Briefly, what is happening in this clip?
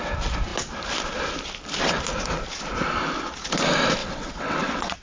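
Footsteps crunching through dry fallen leaves and a person pushing through bare brush, branches scraping along clothing, with several sharp twig snaps.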